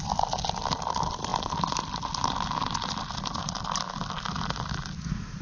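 Water pouring from a soot-blackened camp kettle into a mug, a steady splashing pour that stops about four and a half seconds in. A short light knock near the end as a wooden lid is set on the mug.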